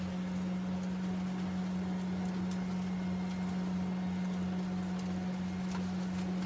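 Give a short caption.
Brouwer BV138 lawn vacuum, driven off the PTO of a Kubota B7800 diesel tractor, running steadily with a loud constant hum. Leaves and grass drawn up through the pickup head and hose crackle and tick throughout.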